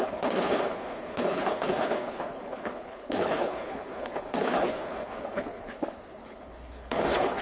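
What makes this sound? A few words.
fireworks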